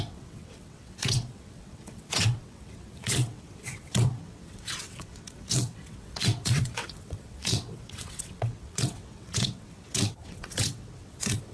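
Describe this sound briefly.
Glossy slime being poked and squeezed by hand in a plastic tub, giving sharp wet clicks and pops.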